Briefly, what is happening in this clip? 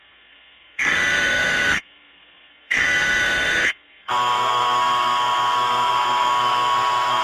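Emergency Alert System alert tones.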